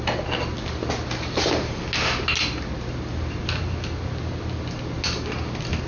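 Crescent wrenches clicking and clinking against a metal AN hose fitting as it is tightened: scattered light metal taps at uneven intervals over a steady low hum.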